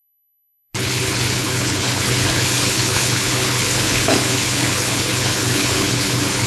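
Onion-tomato masala sizzling in a frying pan, starting after about a second of silence, while a spoon stirs and mashes it. One short clack of the spoon against the pan about four seconds in.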